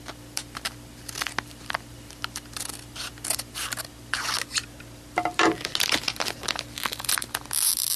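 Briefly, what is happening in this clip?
Scissors snipping across the top of a foil blind-bag packet, the foil crinkling as it is handled.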